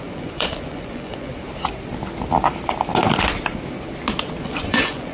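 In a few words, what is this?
parts box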